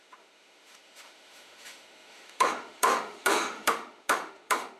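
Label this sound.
sandpaper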